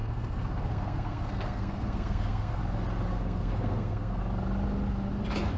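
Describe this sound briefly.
A heavy vehicle engine running loudly, its pitch shifting now and then.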